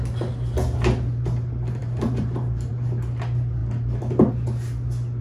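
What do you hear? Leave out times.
Telescoping pull handle of a wheeled hauler bag being pushed back down, with scattered light clicks and knocks from the handle and the bag being handled.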